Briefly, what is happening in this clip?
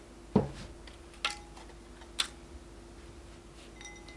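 Dry sheet gelatin crinkling and crackling as it is handled and laid into a glass bowl of ice water, in three short bursts with a few single clicks after. A faint steady hum runs underneath.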